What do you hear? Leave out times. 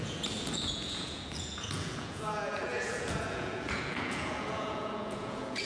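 Indoor futsal play in an echoing sports hall: the ball being kicked and bouncing on the wooden floor, with children's voices shouting and calling over one another.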